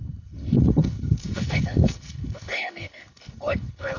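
Irregular low rumbling thumps on the phone microphone. In the second half comes a high-pitched wavering voice, unclear and seemingly at a distance.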